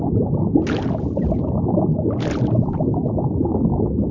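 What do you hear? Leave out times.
Bubbling, gurgling water, dense and low.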